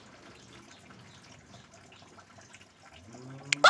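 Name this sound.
hornbill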